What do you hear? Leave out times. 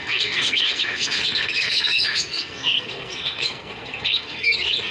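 A flock of budgerigars chattering and chirping nonstop, with occasional wing flutters.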